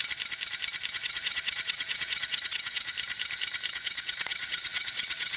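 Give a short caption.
Hand-made 1-inch-scale live steam traction engine running on compressed air: a rapid, steady chuffing from the exhaust of its single cylinder, with a light mechanical rattle of the running gear.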